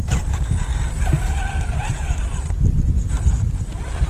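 Electric motor and gearbox of an RC scale crawler whining as it drives down a ramp onto gravel, the pitch rising and falling with the throttle, over a steady low rumble.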